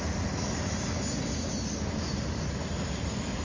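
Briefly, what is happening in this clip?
Freight train's covered hopper cars rolling past steadily: the continuous rumble and clatter of steel wheels on the rails.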